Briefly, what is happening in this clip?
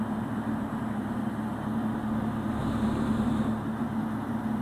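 Ikarus C42 microlight's engine and propeller droning steadily in flight, heard from inside the cockpit.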